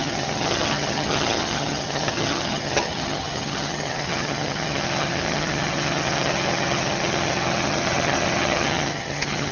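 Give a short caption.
1968 VW Beetle's air-cooled flat-four engine running rough on three cylinders, one cylinder misfiring. Its speed rises and falls again and again as the throttle is worked by hand.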